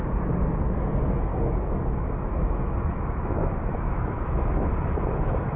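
Approaching thunderstorm: a steady low rumble of distant thunder, with a few faint crackles in the second half.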